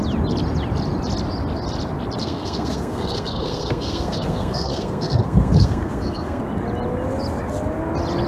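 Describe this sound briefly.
Many small birds chirping in quick, overlapping calls over a steady outdoor background hiss.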